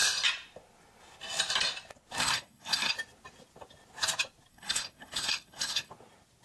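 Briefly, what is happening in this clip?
Kitchen knife chopping carrots into chunks on a hard board: irregular sharp knocks of the blade hitting the board, sometimes in quick runs and sometimes with pauses, and a few brief scraping sounds.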